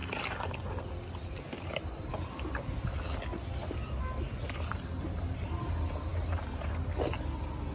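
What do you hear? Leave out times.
An elephant chewing bananas close to the microphone, with a low rumble building toward a sudden cut. After the cut comes the loudest part: water from a hose spraying onto the sole of an elephant's foot as it is scrubbed, a rasping hiss with fast, regular strokes.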